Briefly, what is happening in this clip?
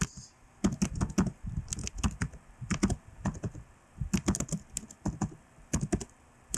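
Typing on a computer keyboard: clacking keystrokes in quick runs with short pauses in between.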